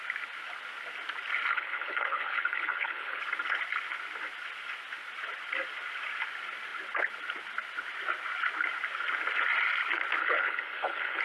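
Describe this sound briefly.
Racing kayak paddled at a steady pace: irregular splashes of the paddle blades and water rushing along the hull, with a few sharp clicks. The sound is faint.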